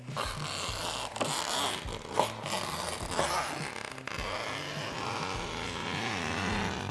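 Fabric rustling and scraping as the edge of an insect screen is pressed and tucked into a van's sliding-door frame, with a few light taps.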